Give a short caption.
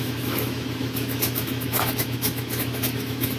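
A steady low electrical hum in the room, with intermittent soft scratchy strokes and light knocks of a stiff flat brush being scrubbed dry over a sculpted rock base.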